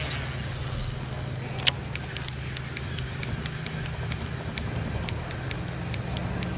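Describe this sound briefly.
A boat motor hums steadily and low. Over it come scattered sharp ticks from a fishing rod and reel as a lure is cast and reeled back in.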